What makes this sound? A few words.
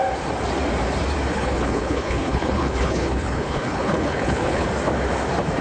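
train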